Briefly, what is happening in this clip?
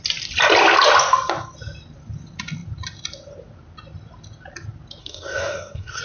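Water sloshing and splashing in a flooded pit around a leaking water pipe as hands work in it.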